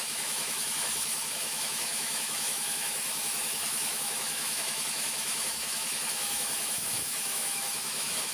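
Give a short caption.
Sawmill's vertical band saw running steadily, its drive engine humming under a constant high hiss.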